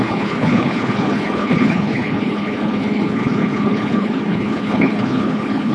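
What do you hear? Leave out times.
Onboard running sound of a JR 103 series (1500 subseries) electric train, motor car KuMoHa 103-1514, at a steady speed. A continuous rolling roar carries a steady hum and whine, with scattered sharp clicks from the wheels.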